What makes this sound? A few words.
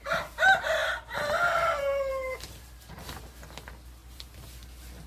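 rooster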